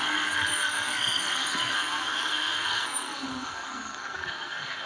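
Electric belt sander running on a wooden board with a steady high whine, then switched off about three seconds in, its motor falling in pitch as it winds down.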